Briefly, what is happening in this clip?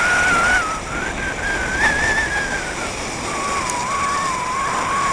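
Skis running down a snow piste: a steady rush of wind on the microphone and skis scraping over the snow, with a thin whistle that wavers up and down through most of it.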